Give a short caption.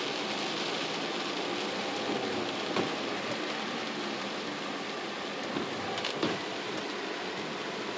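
Rain drumming on a car's roof and windshield, heard inside the cabin. It is a steady patter with a few louder single drop hits.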